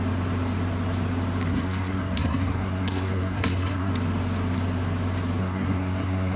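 Soft, faint rustling of ribbon and paper as they are handled and pressed onto a card, over a steady low hum. A single sharp click at the very start is the loudest sound.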